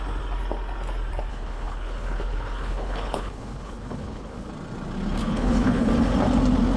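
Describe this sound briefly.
Isuzu D-Max pickup crawling in low range over a steep, rocky, washed-out track. The diesel engine runs steadily while loose stones crackle and pop under the tyres.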